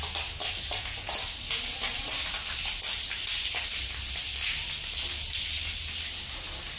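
A pressurised water jet from a hose nozzle spraying and splashing steadily onto a window air conditioner's fan shroud and condenser fins to wash out dirt, a continuous crackling hiss with a steady low hum beneath it.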